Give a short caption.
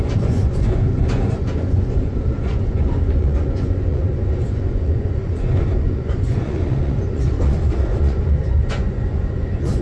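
Amtrak passenger train rolling along the track, heard from inside the coach: a steady low rumble of wheels on rails with scattered clicks and knocks.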